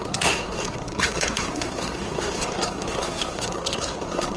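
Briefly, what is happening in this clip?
Film projector running with a steady mechanical clatter of small rapid clicks over a low hum, and a few sharper clicks.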